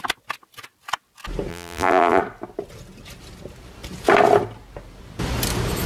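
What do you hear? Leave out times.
Chopped celery being handled: faint knife clicks on a wooden cutting board.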